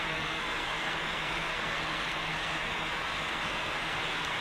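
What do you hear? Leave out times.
Gaui 500X-S electric RC helicopter in flight, heard through its onboard camera's microphone over the analog FPV video link: a loud, steady hiss with a constant low hum, unchanged throughout.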